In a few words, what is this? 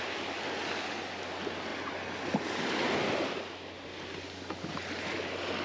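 ocean waves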